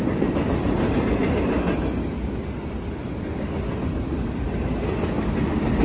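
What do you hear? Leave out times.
Train passing close by on the tracks.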